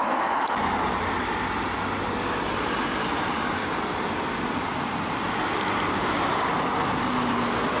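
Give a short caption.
Road traffic.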